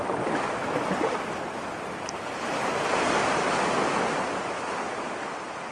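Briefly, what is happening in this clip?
Ocean waves.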